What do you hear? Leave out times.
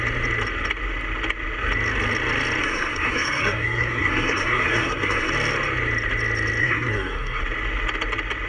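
KTM 990 Adventure R's V-twin engine running as the bike is ridden, its pitch stepping up and down with the throttle, over a steady rush of wind and riding noise with some rattling.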